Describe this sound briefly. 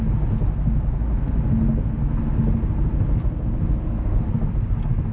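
Inside the cabin of a 2016 Cadillac ATS-V coupe cruising at highway speed on winter tires: a steady low rumble of tyre and road noise mixed with the drone of its twin-turbo V6.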